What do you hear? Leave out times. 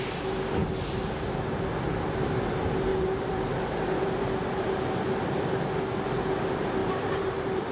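Alstom NS-04 rubber-tyred metro train arriving and braking to a stop at a platform.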